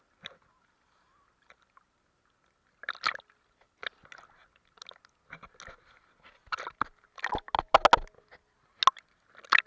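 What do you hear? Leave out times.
Sea water sloshing and gurgling against an action camera held at the surface, with splashes and muffled bubbling as it dips under.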